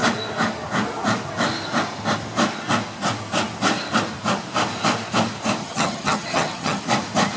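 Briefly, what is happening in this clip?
NSW C32 class steam locomotive 3237 working under steam, its exhaust chuffing in a fast, even beat.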